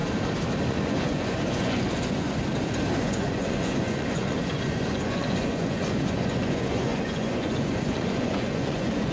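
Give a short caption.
A loaded freight train's cars roll past with a steady rumble and clatter of wheels on the rails.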